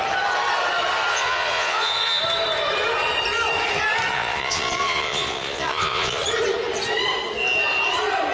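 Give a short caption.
Basketball game sounds in a large gymnasium: the ball bouncing on the wooden court, with players and the bench shouting almost throughout.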